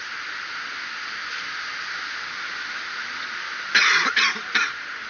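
A person coughing three times in quick succession, the loudest sound, near the end, over a steady hiss.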